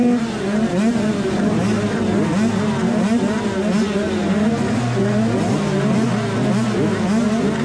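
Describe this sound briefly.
A line of 125cc two-stroke motocross bikes.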